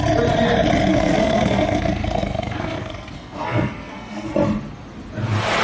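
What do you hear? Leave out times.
Tiger roaring.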